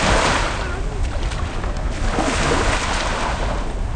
Baltic Sea Sound May 2022
Walking on the beach between Gdynia and Sopot. Baltic Sea May 2022. Sounds from the beach. Voices of children laughing. A group of youngsters throws a friend in his clothes into the sea. The sound of waves. Hustle and bustle of children and people.